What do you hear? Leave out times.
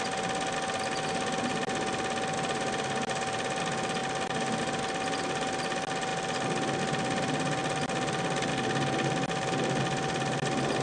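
Film projector running steadily: continuous mechanical clatter under a constant tone, unchanged throughout.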